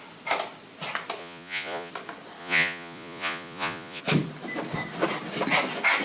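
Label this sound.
dog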